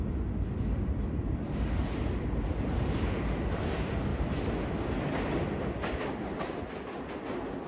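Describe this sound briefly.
NYC subway R62A train on the 6 line running past the station, a loud steady rumble with its wheels clacking rhythmically over the rail joints.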